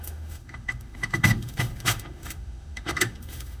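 A bunch of keys on a ring jangling, with light metallic clicks, as a key is put into a keyed ignition lock.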